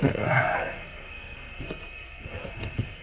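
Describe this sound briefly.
Steady electrical hum made of several faint steady tones. Over it come a few small clicks from handling a lock cylinder's plug, pins and key, and two short breathy noises.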